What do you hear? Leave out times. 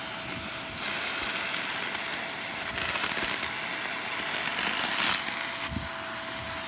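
Shark vacuum cleaner running with a steady whine, its wand nozzle sucking up dry dirt and debris with a crunching, crackling rattle as bits go up the hose.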